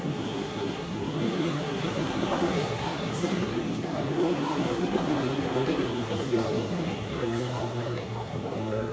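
Engines of pro-modified off-road race trucks running around an indoor dirt track, revving up and down as they race.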